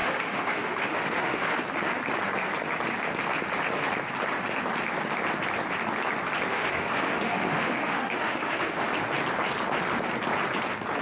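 Guests applauding, many hands clapping steadily.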